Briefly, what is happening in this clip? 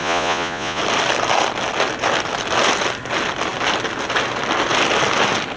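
Plastic packaging crinkling and rustling in irregular handfuls as a garment is unwrapped from its poly bag.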